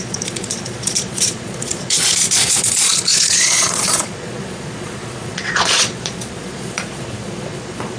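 Small plastic pot of tiny coloured beads handled with a few light plastic clicks, then shaken so the beads rattle out and patter onto the slime for about two seconds. A shorter rattle follows about five and a half seconds in.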